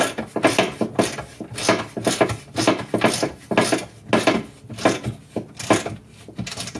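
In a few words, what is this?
ratchet wrench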